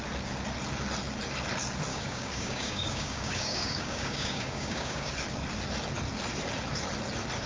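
Steady background hum and hiss of a quiet video-call line, with a few faint short high sounds about one and a half and three and a half seconds in.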